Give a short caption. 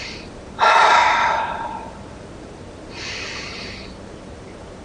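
A man breathing slowly and deeply while holding a stretch.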